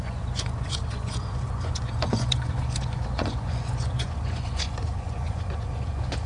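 Several people eating noodles with chopsticks: scattered slurps, mouth smacks and short clicks over a steady low hum.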